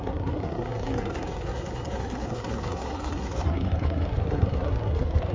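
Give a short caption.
Enduro dirt bike engines running at low, uneven revs.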